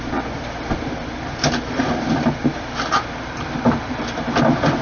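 Refrigerator door being opened and things moved about inside it: a scatter of short knocks and clatters, most of them after the first second and a half.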